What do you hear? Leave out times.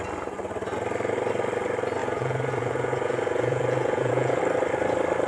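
A motorcycle engine running steadily under way, heard from the rider's seat.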